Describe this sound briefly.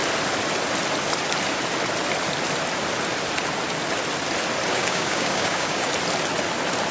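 Fast, shallow stream water rushing and churning around an Archimedes screw pump turning in the current: a steady, even rush.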